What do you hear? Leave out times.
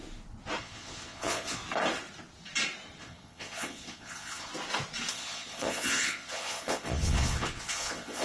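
Hands working on a bicycle wheel, tyre and parts: irregular clicks, knocks and rustling.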